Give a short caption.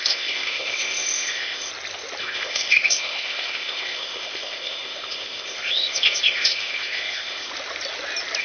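Small birds chirping and trilling in short, scattered phrases over a steady rush of flowing water.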